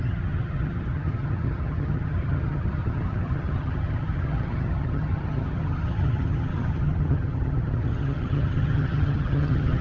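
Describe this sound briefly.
Wind buffeting the camera's microphone with a fluctuating low rumble, over steady road traffic noise.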